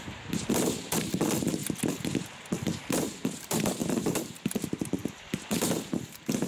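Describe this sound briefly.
Rifle fire from a line of shooters firing rapid at once.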